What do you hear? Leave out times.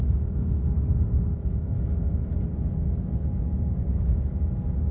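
Airbus A350's twin Rolls-Royce Trent XWB turbofans, heard from inside the cabin, spooling up to takeoff thrust.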